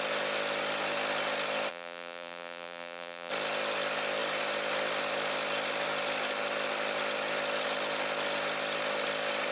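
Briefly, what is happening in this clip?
A steady engine-like drone running evenly.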